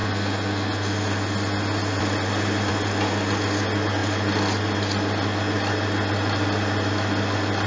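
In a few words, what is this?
drill press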